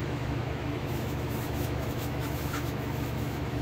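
Steady low room hum, with faint rubbing as foam RC airplane parts are handled.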